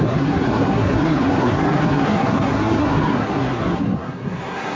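Wind buffeting the microphone over the steady rush of water churned up along a large steamship's hull, with a low steady hum from the ship underneath. The sound drops away briefly about four seconds in.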